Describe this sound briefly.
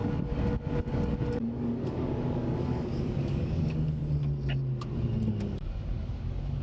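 Daihatsu Hijet mini truck's engine running under way, heard from inside the cab, with scattered rattles and knocks.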